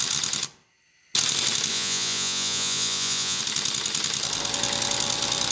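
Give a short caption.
Air impact wrench hammering continuously as it drives a caliper bolt.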